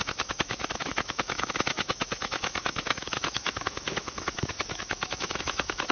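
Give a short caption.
Hoes chopping into dry, hard-packed earth.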